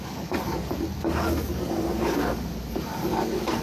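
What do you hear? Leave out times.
A wooden spatula scrapes and stirs thick Mysore pak batter around a stainless steel kadai: a continuous rubbing scrape with now and then a sharper tap against the pan. The gram flour, sugar and ghee mixture has thickened and is starting to dry at the edges, nearly done.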